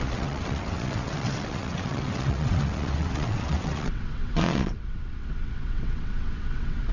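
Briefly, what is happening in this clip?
Pneumatic air chisel with a pointed bit hammering rapidly against the steel ceiling panels of a school bus, punching out the centres of the rivets. The hammering runs on without a break.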